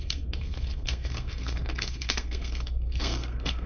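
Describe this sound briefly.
Packaging being handled and unwrapped from around a folding knife, crinkling and rustling in a quick, irregular series of crackles.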